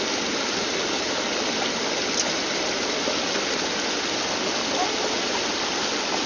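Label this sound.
flowing water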